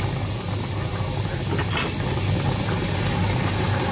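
A tin of coconut cream being handled and poured into a pot of rendang: a single sharp knock about two seconds in over a steady low hum, and the cream starts pouring near the end.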